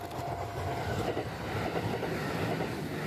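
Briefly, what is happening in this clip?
Railway level-crossing bell ringing in an even, repeated ding, with a Kintetsu electric train running by.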